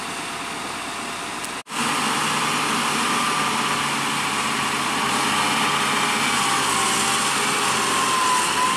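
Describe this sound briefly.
Hitachi hydraulic excavator's diesel engine running steadily, with a whine that rises and falls in pitch as it works.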